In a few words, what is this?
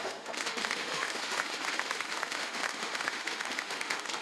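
applause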